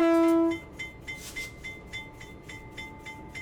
富岡機廠, Yangmei City - Train being tested
Train traveling back and forth to test
Zoom H6 MS +Rode NT4 ( Railway Factory 20140806-11)